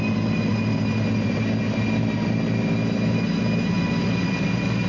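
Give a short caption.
SANY motor grader's diesel engine running steadily as its blade spreads gravel, with a steady high-pitched whine over the engine note.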